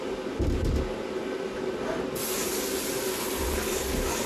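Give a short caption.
A metal bowl set down with a clunk.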